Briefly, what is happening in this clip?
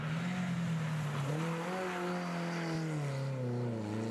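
Rally car engines at full stage pace, revving hard and dropping again and again as the drivers change gear and lift for corners. The pitch climbs and falls throughout, with a few sudden changes where a different car or stretch takes over.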